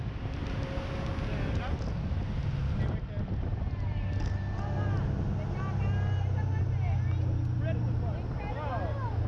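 Parasail tow boat's engine running steadily under way with a deep hum, wind buffeting the microphone and people's voices over it; a single knock a little under three seconds in.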